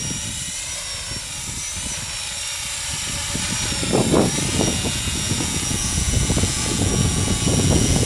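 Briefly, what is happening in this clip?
Thunder Tiger Innovator MD-530 radio-controlled model helicopter flying: a steady high whine from its motor and rotors, shifting up and down in pitch as it moves about.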